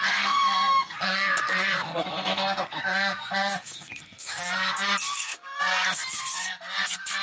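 A small flock of white domestic geese honking, their loud calls overlapping in quick runs with short breaks between them.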